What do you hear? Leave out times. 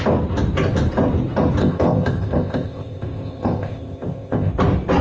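Irregular metal knocks, clanks and scrapes as a steel crossmember is worked loose from the back of a car body and lifted away.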